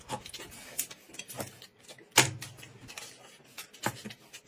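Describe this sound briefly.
Light table sounds while eating: scattered clicks and taps of chopsticks against dinner plates.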